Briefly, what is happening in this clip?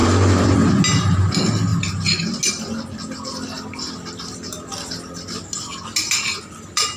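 Metal spoons and forks clinking and scraping on a ceramic plate while eating, in irregular short clicks.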